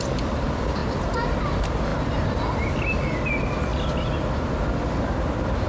Tyrsovy sady, Pardubice, Česko - Tyrsovy sady
Recorded as part of the graduation work on sound perception.
17 April 2017, 13:00